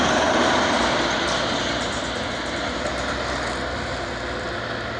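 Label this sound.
train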